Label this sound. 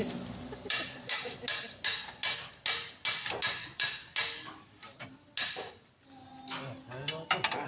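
ratchet wrench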